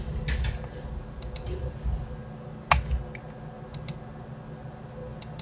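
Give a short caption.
Scattered single clicks of a computer keyboard and mouse, about a dozen, some in quick pairs, over a faint steady hum.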